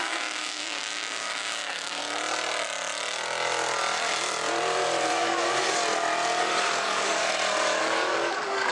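Off-road race truck's engine revving hard as it powers through sand, its note rising and falling with the throttle.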